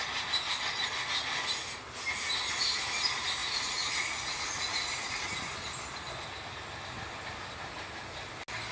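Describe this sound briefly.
Shantui crawler bulldozer working: its steel tracks squeal and clank steadily over the running diesel engine.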